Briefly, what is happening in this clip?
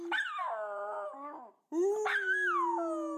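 Miniature schnauzer howling over and over.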